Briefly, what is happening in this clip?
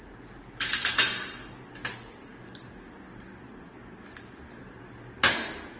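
Metal surgical instruments clicking and clinking against each other and the stainless steel table during suturing.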